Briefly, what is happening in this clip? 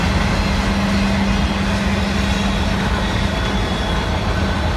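Freight train of autorack cars rolling past close by.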